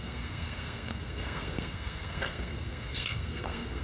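A few faint, scattered clicks and taps of a wooden rigid heddle loom being worked by hand, the sharpest about three seconds in, over quiet room tone.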